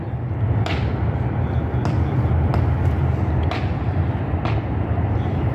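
An engine idling steadily with a low hum, with about five sharp clicks scattered through it.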